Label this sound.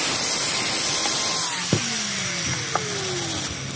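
angle grinder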